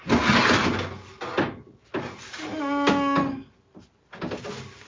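Oven door pulled open and the metal oven rack with a baking sheet of cookies slid out: a scraping rush of metal, then a short squeak and a clank about three seconds in.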